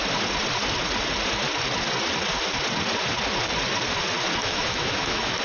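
Steady, even hiss of recording noise, with no distinct sounds standing out.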